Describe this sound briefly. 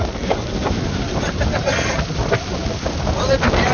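Strong wind buffeting the microphone in gusts, with people talking in the background.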